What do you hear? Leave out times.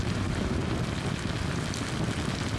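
Wood fire burning around a cast-iron pan, with scattered sharp crackles over a steady low rushing. The cream of a potato dauphinoise bubbles and sizzles in the pan.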